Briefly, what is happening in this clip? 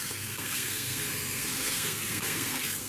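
Chicken pieces searing in hot coconut oil in a wok, sizzling with a steady frying hiss while a spatula stirs and turns them.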